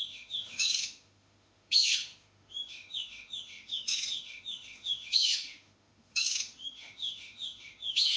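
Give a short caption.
Oriental magpie-robin singing: high phrases of sharp chips and fast rattling trills, broken by short pauses.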